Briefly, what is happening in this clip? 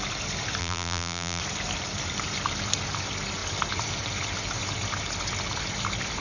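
Water trickling and dripping over wet pebbles.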